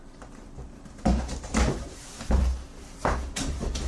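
Cardboard shipping box being opened by hand: its flaps pulled back and handled, giving about five short thumps and scrapes of cardboard from about a second in.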